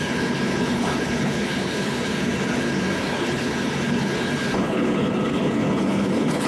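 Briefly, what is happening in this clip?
Gas forge running with a steady rushing noise while a steel sword blade heats.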